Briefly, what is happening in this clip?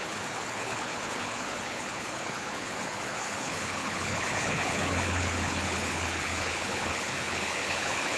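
Steady background hiss.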